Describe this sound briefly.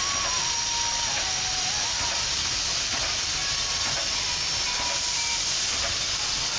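Standing steam locomotive hissing steadily as it blows off or leaks steam, with a few faint clicks and faint wavering tones in the background.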